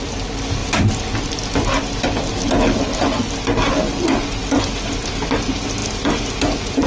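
Raisins sizzling lightly in hot oil in a non-stick frying pan while a metal spoon stirs them, scraping and tapping against the pan at irregular moments, a little more than once a second.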